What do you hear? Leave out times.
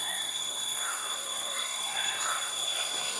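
Insects droning steadily in several high tones at once, with scattered short chirps over them.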